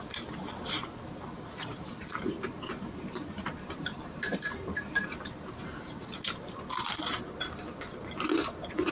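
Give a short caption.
Close-up chewing and crunching of crispy fried pork belly, a steady run of small crackling clicks and wet mouth sounds, with several louder crunches scattered through.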